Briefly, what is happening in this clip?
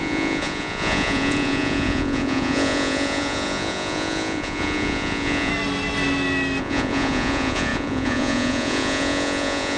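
2016 Porsche 991.1 GT3 Cup car's flat-six racing engine at full throttle, heard from inside the cockpit.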